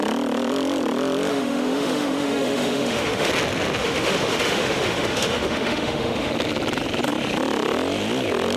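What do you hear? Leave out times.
Off-road motorcycle engine running hard, its pitch rising and falling again and again as the throttle is opened and closed over rough ground.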